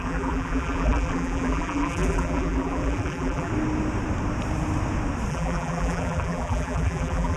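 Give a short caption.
Steady rumble of road traffic.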